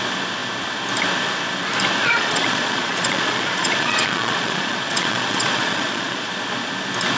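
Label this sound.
mouse click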